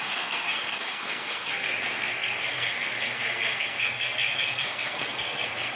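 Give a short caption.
O-scale model trains running on the track: a steady whirring rumble of motors and wheels.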